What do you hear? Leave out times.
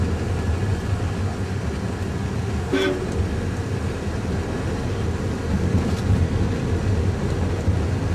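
Steady engine and road noise heard from inside a moving car's cabin.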